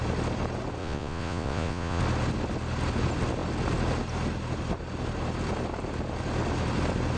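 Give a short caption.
Ford Model T's four-cylinder flathead engine, freshly rebuilt, running steadily under load as the car drives along, its low drone mixed with a hiss of wind and road noise.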